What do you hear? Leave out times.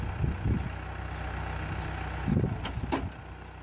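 Cat compact track loader's diesel engine running steadily at idle, with several brief louder surges as the hydraulics work the six-way dozer blade.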